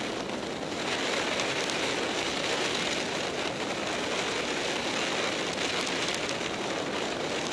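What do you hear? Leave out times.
Steady rush of wind over the microphone of a camera worn while descending a groomed ski run at speed.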